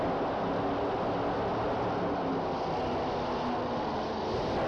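Monster truck's engine running under heavy throttle, very loud and steady.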